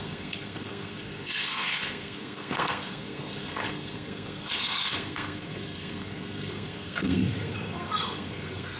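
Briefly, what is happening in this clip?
A golok blade slicing paper in three short hissing strokes, with several sharp knocks from handling the knife.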